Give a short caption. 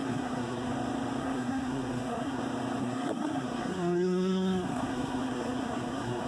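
A steady low machine hum with a constant tone.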